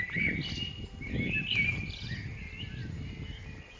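Small birds chirping and twittering in short gliding notes, over the low uneven thuds of hikers' boots and poles on a stony trail.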